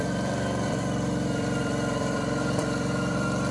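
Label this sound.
truck engine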